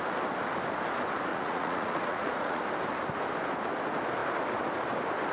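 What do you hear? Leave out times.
Waterfall pouring down rocks close to the microphone: a steady, loud rush of falling water.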